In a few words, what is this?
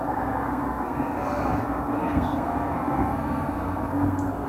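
spoon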